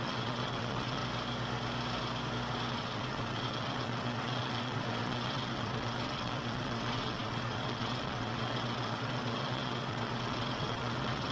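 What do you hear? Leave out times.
Film projector running: a steady mechanical whirr over a constant low hum.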